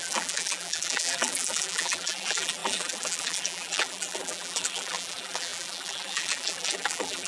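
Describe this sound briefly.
Outdoor ambience: insects buzzing and birds calling, with many scattered light clicks and clinks.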